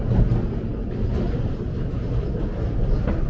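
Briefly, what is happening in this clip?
Ghost-train ride car rumbling steadily along its track, with a few sharp knocks and clatters from the wheels on the rails.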